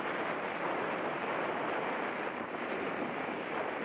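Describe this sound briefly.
Steady rushing wind noise on the microphone of a mountain bike ridden at speed.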